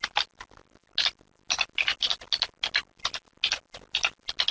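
Typing on a computer keyboard: a faint, uneven string of keystrokes broken by a few short pauses.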